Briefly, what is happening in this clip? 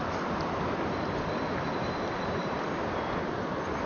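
Steady rush of river current flowing close to the microphone.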